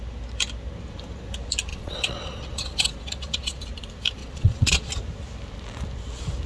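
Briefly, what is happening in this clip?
Irregular small clicks and taps of objects being handled, a dozen or so sharp ones scattered through.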